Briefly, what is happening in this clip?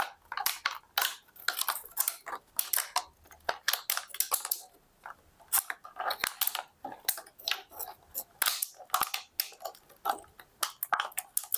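Thin plastic drink bottle crackling and crinkling in the hands as its cut strips are bent open into a fan shape: a fast, irregular run of sharp crackles.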